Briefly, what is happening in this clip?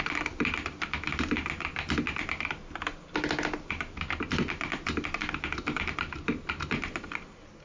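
Fast, continuous typing on a Royal Kludge RK100 100-key keyboard with Wuque Studio Morandi linear switches and Aifei Shoko ABS double-shot Cherry-profile keycaps, with a few brief pauses.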